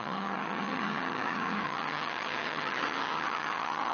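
BMW Z4 sDrive35i driving by, its twin-turbo three-litre straight-six holding a steady note for the first couple of seconds. Road and wind noise grow steadily louder as the car approaches.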